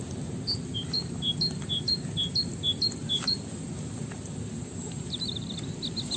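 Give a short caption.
Small birds chirping in the background.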